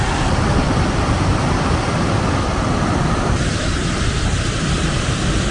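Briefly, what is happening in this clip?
Steady rush of a large waterfall falling into the sea, mixed with wind on the microphone. The noise changes in tone abruptly a few times.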